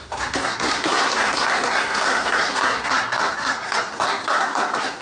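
A small audience applauding, many hands clapping together. The clapping starts about half a second in and begins to thin out near the end.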